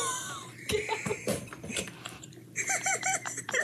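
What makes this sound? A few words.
laughter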